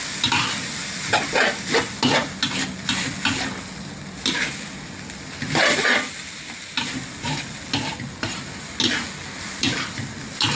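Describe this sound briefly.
Stir-fry in a wok: sliced bamboo shoots, pork and glass noodles sizzling steadily in hot oil.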